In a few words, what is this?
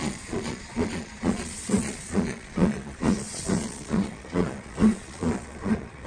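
steam locomotive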